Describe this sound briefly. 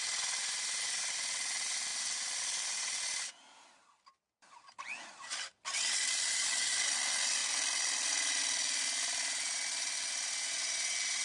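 Electric core drill with a 5-inch core bit cutting through a concrete block wall: a steady, high whining grind.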